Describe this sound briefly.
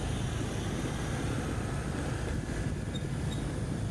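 Steady low rumble of motorbike and car traffic, heard from a moving vehicle keeping pace with a motor scooter.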